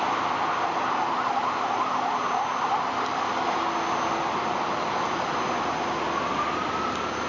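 FDNY fire truck siren sounding loudly. Through the first half it is a rapid, wavering warble; near the end it becomes a slow wail rising in pitch.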